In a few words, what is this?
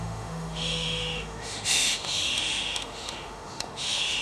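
starling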